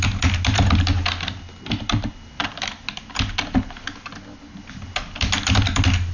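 Typing on a computer keyboard: quick runs of faint keystrokes in three bursts separated by short pauses.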